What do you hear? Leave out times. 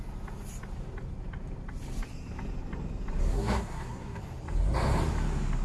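Mercedes-Benz Actros 1840 straight-six diesel engine idling steadily, heard from inside the cab, with a regular light ticking.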